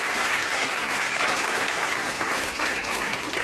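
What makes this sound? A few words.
audience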